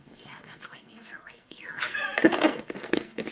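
A woman whispering and cooing softly in baby talk, rising to a louder, high, wavering vocal sound about two seconds in.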